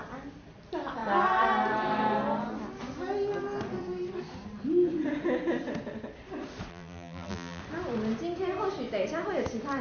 社會住宅D區居民聚會 - 親子聚會